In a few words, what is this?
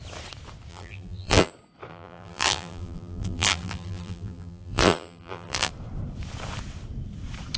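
shotgun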